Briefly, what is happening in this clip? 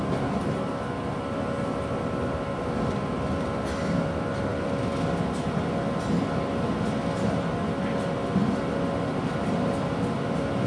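Interior running noise of a JNR 169 series electric train at speed: steady rumbling of wheels on rail under a hum of several even tones from the traction motors and gearing.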